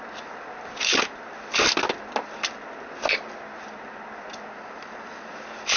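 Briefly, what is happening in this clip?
Playing cards being gathered up off a floor.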